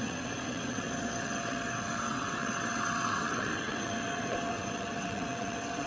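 Bagless canister vacuum cleaner running steadily, its motor giving a constant whine over a rush of air. The sound swells briefly about halfway through, when the canister is grabbed and moved.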